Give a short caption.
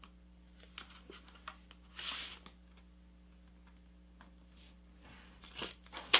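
A sheet of paper rustling and crinkling as it is folded and creased by hand, with soft scrapes as the fold is pressed flat.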